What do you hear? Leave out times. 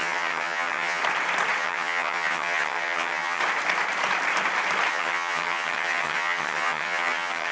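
A large audience clapping steadily: dense applause from many hands that keeps an even level.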